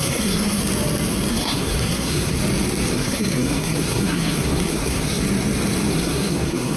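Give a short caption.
Slice of beef sizzling on a yakiniku grill's mesh grate, over a steady low rumble.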